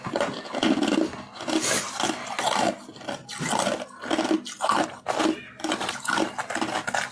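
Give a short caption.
Hard ice being bitten and chewed, with many sharp, irregular crunches.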